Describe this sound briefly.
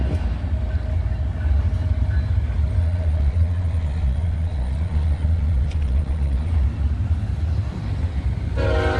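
Union Pacific GE ET44AH diesel locomotive's air horn sounding long chords, as for a grade crossing.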